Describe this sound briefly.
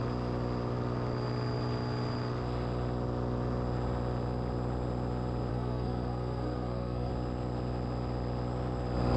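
Paramotor engine and propeller running steadily in flight, a drone of even tones with wind noise.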